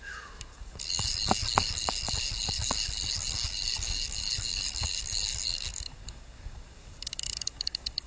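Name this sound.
fishing reel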